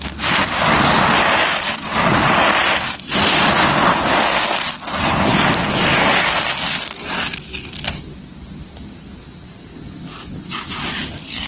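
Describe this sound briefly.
Dry concrete lumps crunching and crumbling under bare fingers, with loose concrete grit and powder shifting and trickling.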